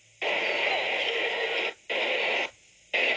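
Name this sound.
video playback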